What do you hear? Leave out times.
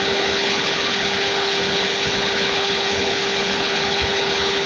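Canister vacuum cleaner running steadily with a constant hum, its hose and floor tool being worked over a carpet.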